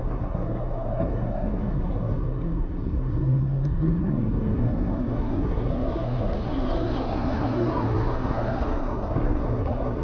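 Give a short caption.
Porsche 718 Cayman's turbocharged 2.0-litre flat-four heard from inside the cabin under hard track driving.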